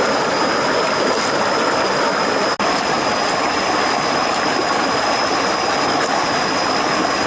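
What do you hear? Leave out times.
Shallow rocky stream rushing and burbling steadily over stones, with a thin, steady high tone running under it.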